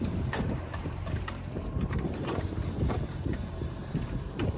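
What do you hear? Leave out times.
Fishing boat's engine running steadily, with irregular knocks and clicks on board over it.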